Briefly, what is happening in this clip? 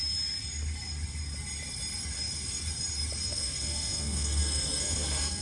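Light rail tram running on the rails.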